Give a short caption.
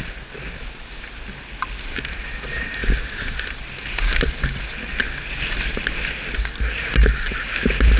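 Skis sliding over snow with a steady hiss, under a low wind rumble on the microphone, broken by several sharp knocks.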